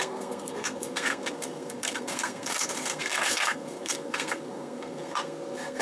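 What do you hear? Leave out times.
Plastic bottles, containers and hair tools being handled and set down: scattered clicks, knocks and light clatters, over a faint steady hum.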